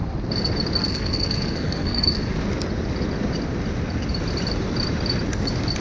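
Steady rush of wind and snow noise on an action camera moving fast behind a running sled-dog team on a groomed snow trail. A faint, high, chirp-like pulse repeats over it from about half a second in.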